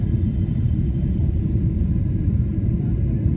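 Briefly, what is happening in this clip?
Cabin noise of a turbofan airliner descending, heard beside the engine: a steady deep rumble with faint, even whining tones above it.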